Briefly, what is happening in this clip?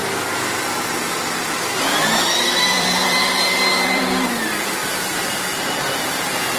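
Miele S8330 2200 W cylinder vacuum cleaner running with the STB-205 turbo brush pushed back and forth over carpet: a steady suction rush with a faint whine that wavers in pitch with the strokes.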